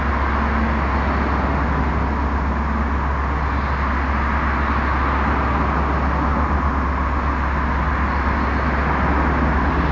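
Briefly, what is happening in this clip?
Steady background noise: a constant low hum with an even hiss over it, unchanging throughout, with no distinct events.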